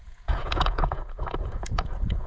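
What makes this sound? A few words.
wind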